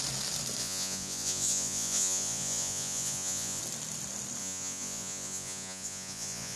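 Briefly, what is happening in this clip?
Marinated chicken sizzling on a grill grate over hot charcoal.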